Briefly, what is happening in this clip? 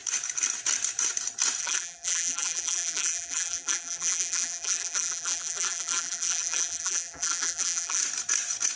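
Handheld pepper grinder twisted back and forth, grinding peppercorns in a fast run of dry clicking.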